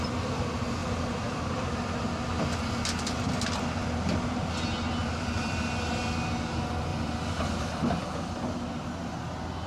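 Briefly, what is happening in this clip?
Hyundai 215L crawler excavator's diesel engine running steadily under load while it digs and swings its bucket.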